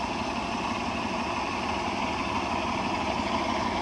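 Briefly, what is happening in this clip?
Class 47 and Class 33 diesel locomotives' Sulzer engines working hard as they pull away with a heavy train, a steady drone growing louder as they approach.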